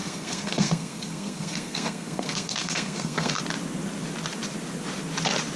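A kitten's claws and paws scratching and rustling on a tatami mat as it pounces on and grabs a fuzzy cat-teaser toy dragged across it: short scrapes and taps, one about half a second in, a quick cluster in the middle and another near the end.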